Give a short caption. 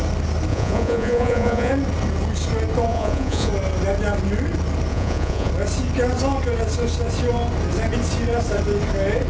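Steady low hum of a tour boat's engine running under a man's voice speaking through a microphone and loudspeaker.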